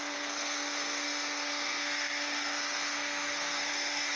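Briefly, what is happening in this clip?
Router motor serving as the spindle of a CNC router, running at a steady high speed while a small ball-nose bit carves a finishing pass in a wooden blank: a constant motor whine with the hiss of the cut.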